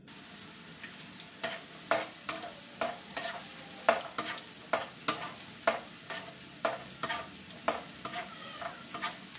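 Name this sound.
frying food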